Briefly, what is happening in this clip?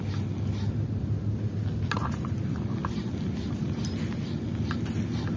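Ryobi Smurf spinning reel being cranked to retrieve a minnow lure: a faint scratchy ticking with a few sharp clicks.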